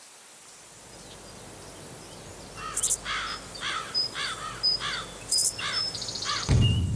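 A bird calls in a run of about six repeated calls, over a faint steady outdoor background. About 6.5 seconds in, a potato cannon fires with a sudden loud boom.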